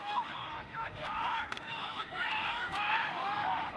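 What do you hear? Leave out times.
Many voices from the players and sideline crowd at a lacrosse game, shouting and cheering over one another, with a few faint sharp clicks among them.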